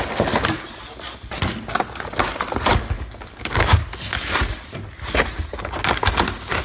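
Action-figure packaging being opened, with the clear plastic blister tray and cardboard box handled and pulled apart: irregular plastic crinkling and crackling with sharp clicks.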